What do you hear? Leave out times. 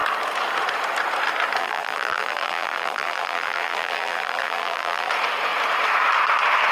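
Model train running along its track, heard close up: a steady rattling whir of wheels and motor dotted with small clicks.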